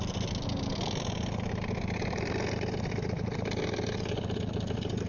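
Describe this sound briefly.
Cruiser-style motorcycle engine running at road speed with wind noise over the helmet camera's microphone.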